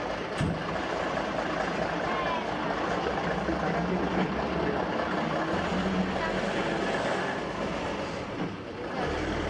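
Diesel engine of a vintage Jelcz 'ogórek' city bus driving past close by and pulling away, running steadily, with a deeper rumble near the end.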